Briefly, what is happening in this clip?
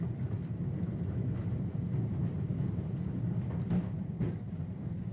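Birkenhead Corporation Tramways tram No. 20 heard from inside its wooden saloon as it runs along the track, a steady low rumble.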